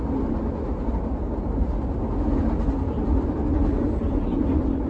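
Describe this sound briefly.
Inside a CTA 2600-series rapid transit car in motion: steady rumble of wheels on rail and traction motors.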